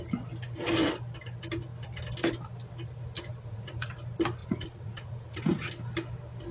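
Pot of quinoa cooking on the stove: faint, irregular small pops and ticks over a steady low hum, with one louder pop a little after five seconds in.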